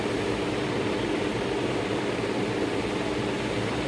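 Steady background hum and hiss, with a faint low tone held throughout.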